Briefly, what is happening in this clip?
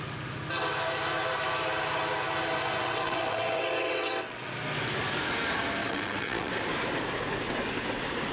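Freight train led by two EMD SD40-2 diesel locomotives with 16-cylinder two-stroke engines.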